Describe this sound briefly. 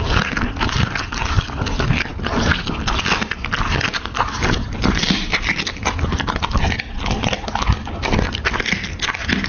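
Dog chewing and crunching raw chicken and apple close to a microphone: a dense, irregular run of crunches, wet smacks and licks.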